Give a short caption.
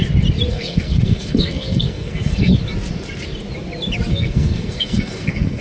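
Young chicks peeping: a steady stream of many short, high chirps.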